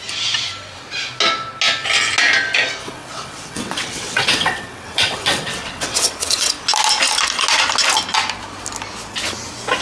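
Metal parts and tools clinking and clattering against an engine on a stand: an irregular run of sharp clinks and knocks, some briefly ringing, busiest in the second half.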